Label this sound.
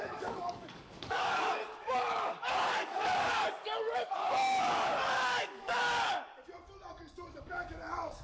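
shouting men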